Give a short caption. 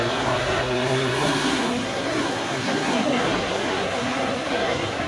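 A pack of dirt late model race cars running hard around a dirt oval, several engines at high revs overlapping in a loud, continuous drone that rises and falls as cars accelerate off the corner.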